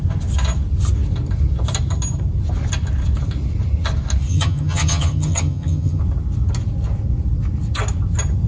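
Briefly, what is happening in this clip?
Light metal clicks and scrapes as a Spoon rigid collar is worked by hand up into a Honda Prelude subframe bolt hole, over a low steady shop hum.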